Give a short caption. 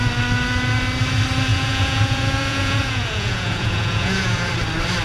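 IAME Leopard 125cc two-stroke kart engine at race speed.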